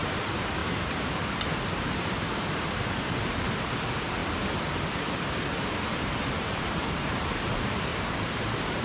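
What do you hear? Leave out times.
Steady, even rushing noise of water.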